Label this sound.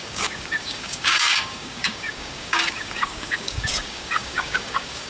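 chicken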